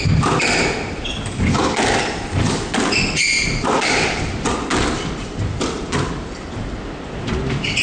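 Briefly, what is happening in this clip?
Squash rally: the ball struck by rackets and hitting the court walls in a quick, irregular run of sharp knocks.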